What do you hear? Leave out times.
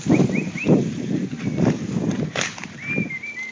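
A person pushing on foot through dense bracken and brambles.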